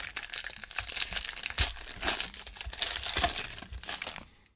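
Foil wrapper of a 2021 Topps Series 1 baseball card pack being torn open and crinkled by hand: a dense run of crackling that dies away near the end, with one last short crinkle.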